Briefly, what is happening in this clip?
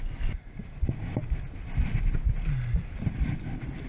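Water lapping and slapping against a small fishing boat's hull, with scattered sharp knocks and clicks.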